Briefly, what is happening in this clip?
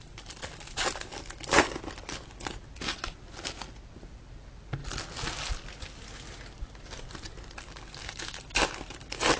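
Foil trading-card packs of 2024 Bowman Baseball being torn open and crumpled by hand, in irregular bursts of crinkling and tearing.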